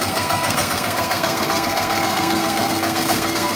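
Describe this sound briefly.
Small engine idling with a rapid, steady beat.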